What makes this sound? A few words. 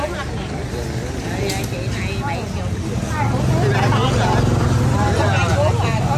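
motorbike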